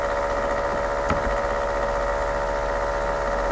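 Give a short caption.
A steady electrical hum made of several fixed pitches.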